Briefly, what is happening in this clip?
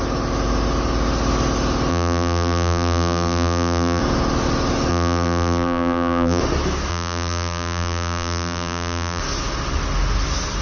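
Gravity-feed air spray gun hissing as paint is sprayed.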